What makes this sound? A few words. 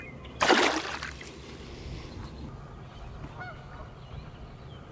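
splash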